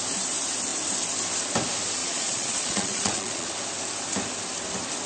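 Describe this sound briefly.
Chicken, tomatoes and spices frying in a nonstick pan, a steady sizzle with now and then a short knock of a silicone spatula against the pan as the mix is stirred: the bhuna stage, the masala being fried down.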